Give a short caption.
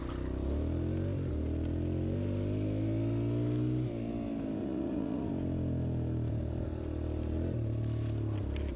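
Suzuki DR-Z125 dirt bike's single-cylinder four-stroke engine running as it is ridden, its note rising and falling with the throttle over and over.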